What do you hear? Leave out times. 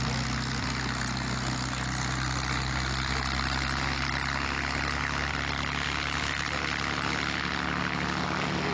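Packard Merlin V-12 engine of a P-51D Mustang running steadily at low power as the plane taxis, with a propeller drone.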